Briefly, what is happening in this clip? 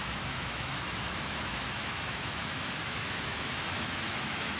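Steady background noise with a low rumble and no distinct event.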